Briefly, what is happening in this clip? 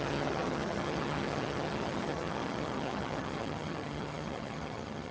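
Steady rushing noise of a departing MTR East Rail line R-Train electric multiple unit as it moves away.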